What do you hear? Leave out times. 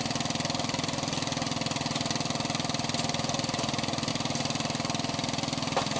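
Engine of a vertical log splitter running steadily as it drives the splitting wedge.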